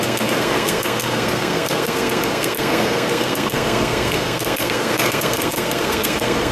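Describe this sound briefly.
Small brass padlock being picked with a bent-wire pick and tension wrench: light metallic clicks and scrapes from the pick working in the keyway, coming in bunches.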